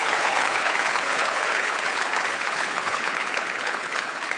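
Audience applauding, a dense patter of clapping that dies down slightly toward the end.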